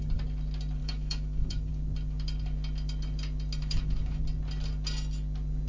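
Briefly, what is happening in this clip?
Snare drum tension rods being unscrewed by hand, pulled out of their lugs and laid aside: irregular small metallic clicks and ticks.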